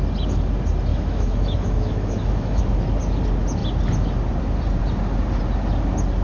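Small birds chirping in short, repeated high notes, thickest in the first half, over a steady low rumble.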